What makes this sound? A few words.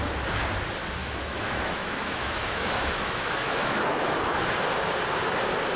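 jet airliner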